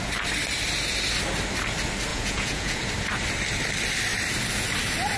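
Steady hiss of water spraying from stadium pitch sprinklers, with a few faint short chirps over it.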